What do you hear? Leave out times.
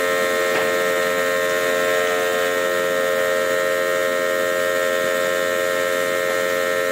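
Dome-type kerosene heater burning: a faint, steady humming tone from the lit burner, with a few light ticks.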